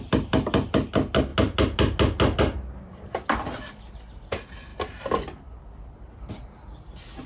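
Small hammer knocking a nail or picture hook into a wall: a quick run of about fifteen light, even blows, roughly five a second, then a few scattered single knocks.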